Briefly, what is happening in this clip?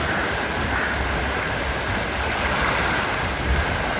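Steady outdoor wash of wind and distant surf off the open sea, with no distinct events.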